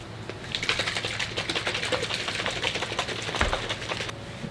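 A lidded plastic tumbler holding milk and protein powder is shaken hard by hand, giving a fast, busy rattling that starts about half a second in and stops short of five seconds. There is a heavier knock about three and a half seconds in.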